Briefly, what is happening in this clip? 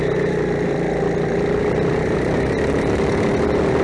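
Kart engine running hard under the seat, loud and steady.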